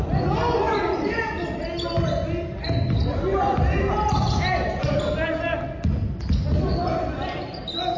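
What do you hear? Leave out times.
Basketball game in a gym: a ball bouncing on the hardwood floor with short sharp knocks, amid players' and spectators' voices and shouts, all echoing in the large hall.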